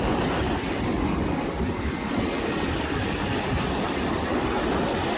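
Ocean surf on a sandy beach: waves breaking and washing up the shore in a steady rushing roar, which swells right at the start.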